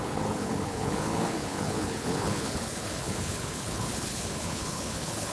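Street sweeper truck's engine running as it passes close by, amid loud street noise, with a steady high whine in the second half.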